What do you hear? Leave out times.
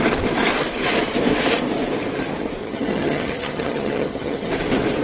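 Snowboard riding down a slope.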